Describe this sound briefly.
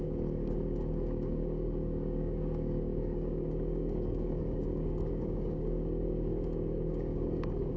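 Polaris RZR XP 1000 UTV engine running while driving, mostly at a steady pitch.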